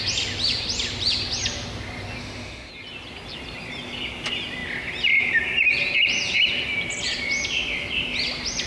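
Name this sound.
birds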